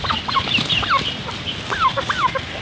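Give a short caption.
Chickens calling.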